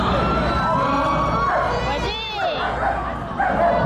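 A dog gives a single short, high yelp about halfway through, over steady crowd chatter.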